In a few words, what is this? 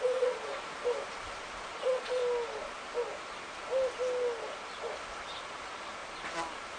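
dove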